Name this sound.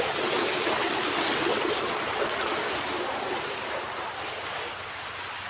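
flowing water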